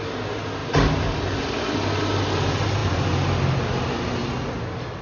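A motor vehicle passing outside, its engine hum and road noise swelling and then fading over a few seconds, with a sharp knock about a second in.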